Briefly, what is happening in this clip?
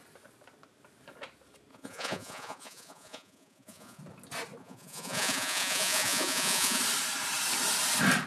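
Packaging being handled and unpacked: several bursts of rustling and scraping.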